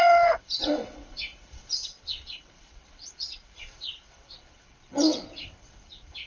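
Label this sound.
rooster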